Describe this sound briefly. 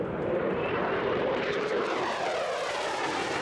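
Eurofighter Typhoon's twin EJ200 turbofan engines roaring loud and steady as the jet makes a close pass and pulls away.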